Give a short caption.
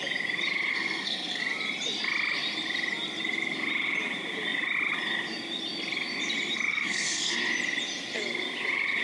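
Frog chorus in a spring marsh.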